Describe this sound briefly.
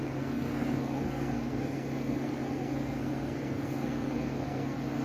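Steady low mechanical hum of a running motor, holding one even pitch, with a few faint soft noises over it.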